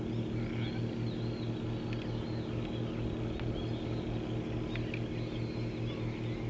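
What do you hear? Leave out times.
Low, steady throbbing drone of ship diesel engines from the tugboats and tanker across the water, slowly fading.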